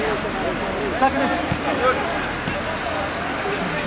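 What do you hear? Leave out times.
Players shouting and calling to each other during a small-sided football match, with occasional thuds of the ball being kicked on artificial turf.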